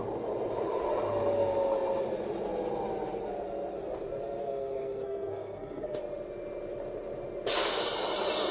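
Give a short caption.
Interior of a LiAZ 5292.67 city bus slowing for a stop: steady running noise with a drivetrain whine gliding down in pitch as it decelerates.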